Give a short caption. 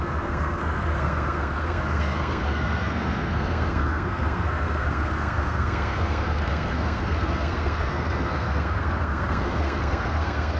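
Steady, loud wind rush and buffeting over the microphone of an ultralight trike gliding with its engine shut off.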